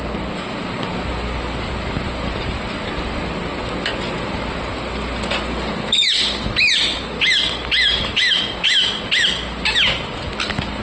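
Rose-ringed (Indian ringneck) parakeet giving a run of about ten loud, short calls, about two a second, each dipping in pitch, starting about halfway through and stopping near the end, over a steady background hum.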